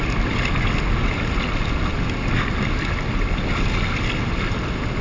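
A kayak being paddled through choppy water: the paddle blade dipping and splashing softly, with a low steady rumble of wind on the microphone.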